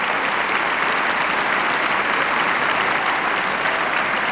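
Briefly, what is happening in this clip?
Audience and orchestra applauding steadily after a concert performance.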